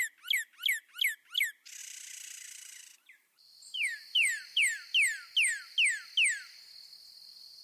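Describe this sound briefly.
Male cardinals singing: several phrases of rapid, repeated down-slurred whistled notes, separated by short pauses.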